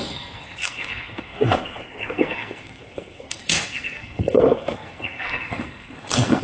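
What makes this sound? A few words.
birds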